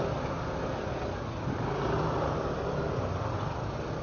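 Road traffic with a steady low engine rumble, and a single sharp click just after the start.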